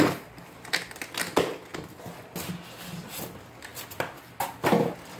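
Handling noise from a computer monitor and its box being moved and unpacked: a loud rustle at the start, then scattered clicks and knocks.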